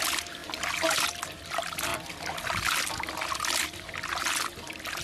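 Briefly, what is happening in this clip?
Hands swishing, squeezing and lifting pieces of fried beef liver in a stainless steel basin of water, with repeated splashes and trickling as handfuls are raised and dropped back: rinsing straw ash off the liver.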